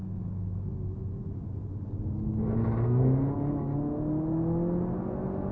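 Ford Focus RS Mk1's turbocharged 2.0-litre four-cylinder engine heard from inside the cabin. It runs steadily at low revs, then about two and a half seconds in it pulls hard under acceleration, its pitch rising steadily.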